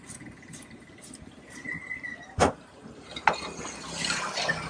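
Two sharp knocks about two and a half and three and a half seconds in, then hot oil in an iron kadai starts sizzling and hissing as freshly cut tapioca slices fry in it.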